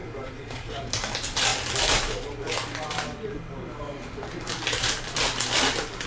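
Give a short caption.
Foil trading-card packs being torn open and crinkled by hand.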